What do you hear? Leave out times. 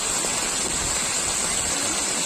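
Chicken pieces sizzling steadily as they fry with masala in hot mustard oil in a karahi.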